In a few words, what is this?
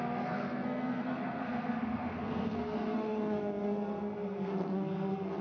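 race car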